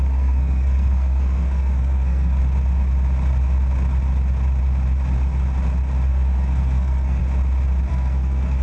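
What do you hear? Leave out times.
Light aircraft's engine and propeller droning steadily in flight, heard from a camera mounted outside under the fuselage.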